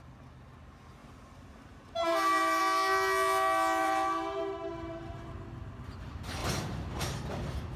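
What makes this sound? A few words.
freight train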